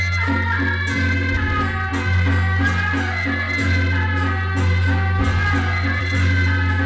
淡水清水巖, New Taipei City - Walking in the area of the temple
Walking through the traditional market, Walking in the temple, traffic sound